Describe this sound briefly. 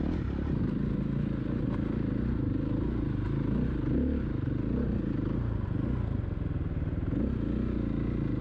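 Dirt bike engine running and revving up and down with the throttle while riding trail, with clatter from the bike over rough ground.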